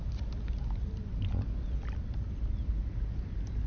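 Low, steady wind rumble on the microphone at the water's edge, with a few faint clicks and short faint chirps over it.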